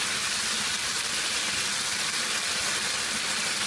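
Chicken karahi frying in a non-stick pan over high heat, a steady sizzle as it is stirred. The sizzle marks the bhuna stage: the last of the water is cooking off and the ghee is separating.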